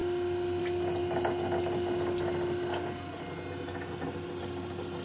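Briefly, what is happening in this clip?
Machine running with its gear and toothed-belt drive turning: a steady hum with one strong held tone and a wash of wet, splashing noise.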